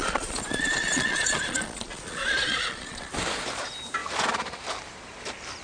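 A horse whinnying, with the clop of its hooves.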